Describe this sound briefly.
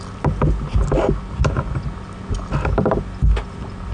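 A series of sharp clicks and knocks.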